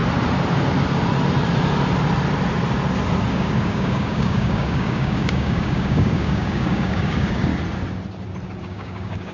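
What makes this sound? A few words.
traffic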